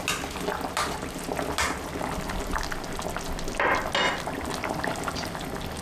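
Stainless steel pot of pork with green onion and onion boiling for suyuk, a steady bubbling hiss, with a few sharp clinks of a spoon against the pot, the loudest about three and a half seconds in. The sound cuts off briefly near the end.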